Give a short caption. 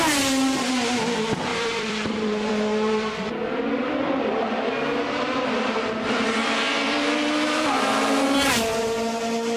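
Racing car engine at high revs climbing a hill, its pitch dropping and jumping several times as it shifts through the gears.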